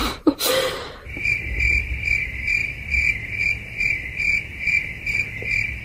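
A cricket chirping in a steady rhythm, about two high chirps a second, starting just over half a second in.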